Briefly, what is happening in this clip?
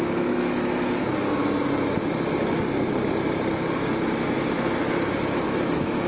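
Kawasaki KLX250S single-cylinder four-stroke engine running on the move, heard from the handlebars, its engine speed rising and falling.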